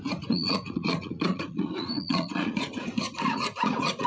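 Large tailor's shears cutting through cloth on a table: a quick, steady run of snips and rasping blade strokes, with two brief high squeaks.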